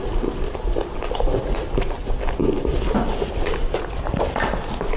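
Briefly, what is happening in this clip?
A person eating pav bhaji close to the microphone, biting and chewing bread rolls with vegetable mash, with many irregular sharp mouth clicks.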